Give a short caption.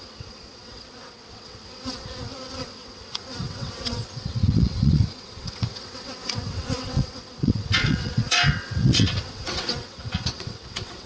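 Honeybees buzzing around an opened wooden hive, the buzz swelling and fading again and again. Scattered sharp knocks and clicks come from the hive's wooden boxes and covers being handled.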